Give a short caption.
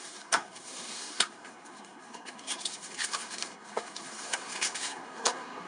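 Scattered taps and clicks of a cardboard box being handled.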